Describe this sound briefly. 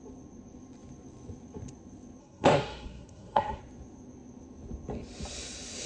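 A man smoking close to a phone's microphone: a faint click.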